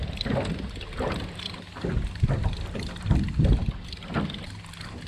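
Wind buffeting the microphone in irregular gusts, with small waves lapping against the hull of a small aluminium jon boat.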